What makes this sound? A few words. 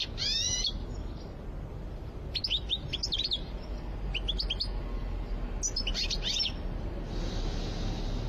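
goldfinch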